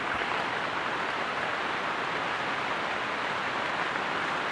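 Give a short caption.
Steady rushing of flowing river water, an even wash of noise with no breaks.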